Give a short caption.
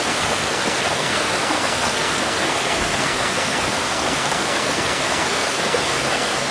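Steady rush of flowing stream water.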